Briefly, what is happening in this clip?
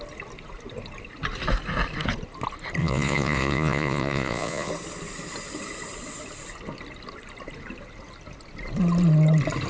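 Scuba diver breathing underwater through a regulator, heard through the camera housing.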